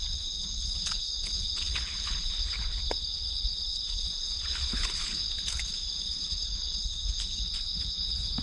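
Steady, high-pitched insect chorus, with a few soft clicks and rustles from a knife cutting mushrooms out of leaf litter.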